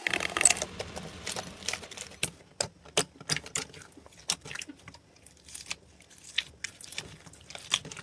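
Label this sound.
slime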